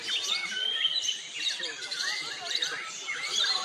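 Several caged white-rumped shamas singing at once in competition, a dense, overlapping mix of rising and falling whistles and quick trills.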